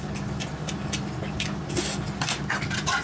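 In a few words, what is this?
tableware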